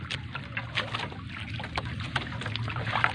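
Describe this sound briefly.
Water lapping and splashing at the side of a small boat while a three-ply fishing net is hauled in by hand over the gunwale, with scattered clicks and rustles of the net.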